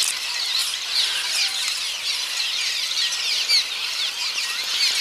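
A colony of swallows flying around their nests and calling: many short, high, falling chirps overlapping in a continuous chatter.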